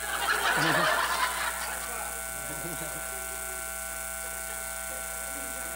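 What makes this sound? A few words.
audience laughter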